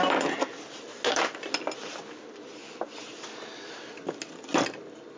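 Metal tools and parts clinking as they are handled and set down on a workbench: a sharp metallic clink just over a second in and another near the end, with lighter ticks between.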